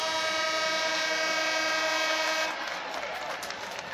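Ice-rink arena horn sounding one long, steady blast of nearly three seconds that cuts off suddenly.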